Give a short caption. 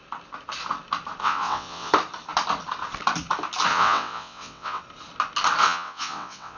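A dog sniffing hard at a plastic treat puzzle and nosing its plastic cups and lids about. There are many quick clicks, knocks and clatters of hard plastic throughout.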